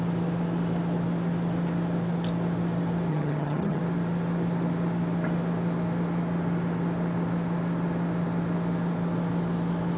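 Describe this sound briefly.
Steady low hum with a hiss over it, unchanging throughout: background machine or electrical noise.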